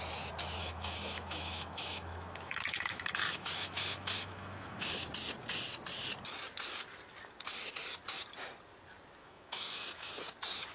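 Aerosol can of high-temperature engine paint spraying in many short hissing bursts, with brief gaps between them.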